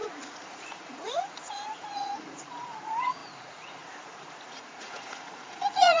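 Steady rush of shallow creek water, with a child's high voice making a few soft, brief sounds in the first half.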